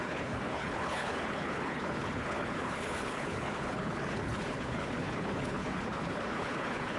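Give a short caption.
Lamborghini Gallardo LP 570-4 Spyder Performante's V10 engine and exhaust running as the car drives in traffic, mixed with road noise.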